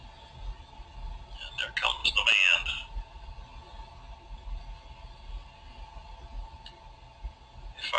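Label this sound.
speech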